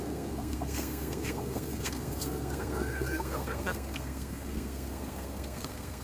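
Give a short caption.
Chickens clucking softly.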